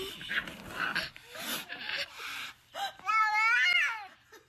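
A pet's long, wavering cry a little over two and a half seconds in, rising and then falling in pitch. It follows a couple of seconds of rustling and knocks.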